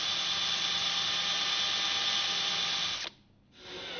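Cordless drill running steadily at speed with a thin twist bit, drilling a hole through a thin metal strip into the wooden hive box. It stops about three seconds in, then runs again, more quietly, near the end.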